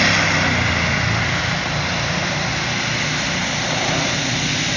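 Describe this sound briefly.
1973 Oldsmobile Cutlass street stock with a 355 small-block V8 lapping the track at speed. The engine grows louder and fades again as the car circles.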